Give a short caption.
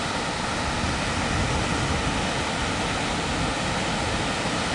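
Waves breaking on a sandy beach in a steady wash of surf, with a low rumble of wind buffeting the microphone.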